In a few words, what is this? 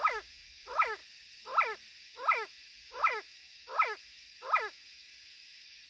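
partridge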